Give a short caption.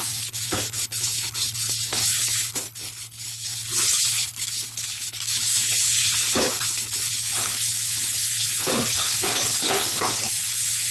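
Cauliflower pieces frying in oil in a metal kadai.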